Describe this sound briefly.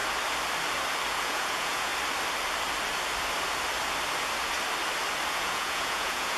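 Steady rain falling on the leaves of a tree: an even hiss of many drops.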